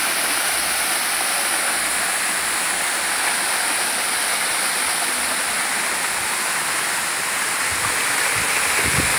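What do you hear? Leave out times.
Waterfall's water pouring into its plunge pool.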